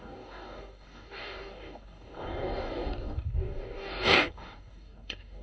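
Hands working deep in a bundle of hydraulic hoses and fittings: rubbing and scraping of hoses and metal parts, growing louder in the middle, with one sharp metallic clank about four seconds in and a small tick near the end.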